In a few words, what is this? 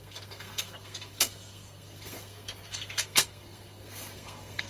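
hand tools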